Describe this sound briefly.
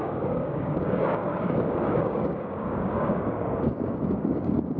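Jet noise from a Eurofighter Typhoon's twin Eurojet EJ200 turbofans as it flies a display pass.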